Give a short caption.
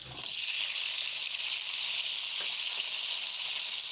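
Food frying in hot oil in a pan, stirred and scraped with a wooden spatula: sliced onions first, with a few sharp taps of the spatula.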